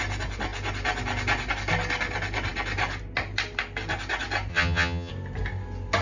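Whole nutmeg rubbed on a small nutmeg grater: quick rasping strokes for about three seconds, followed by several sharp clicks and a louder knock near the end.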